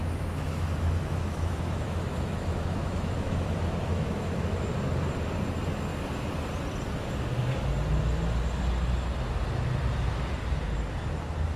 Rua 15 de Novembro, Curitiba, Brazil
Sunday morning in the heart of downtown Curitiba, on the top of a building.